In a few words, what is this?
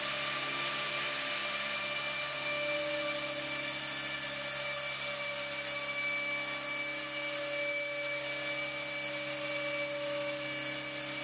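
RC helicopter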